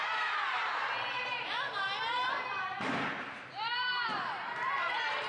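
Several young female voices shouting and cheering in high, drawn-out calls in a reverberant gym hall, with one sharp thud about two and a half seconds in.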